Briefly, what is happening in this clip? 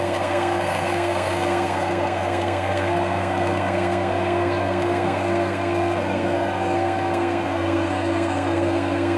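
AHWI Raptor 800 tracked forestry mulcher running hard, its engine and spinning rotor drum giving a steady loud hum, with wood splintering as the rotor chews into a tree trunk.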